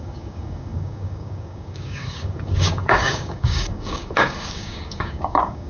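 Wooden spoon stirring flour-dusted diced sweet potato in a stainless steel bowl, mixing in water for a sticky batter coating. Scraping strokes against the bowl start about two seconds in, with two sharp knocks of spoon on metal, then a brief ring from the bowl near the end.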